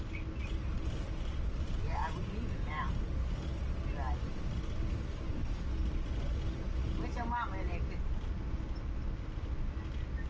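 Steady low rumble of an Amtrak passenger train running at speed, heard from inside the coach.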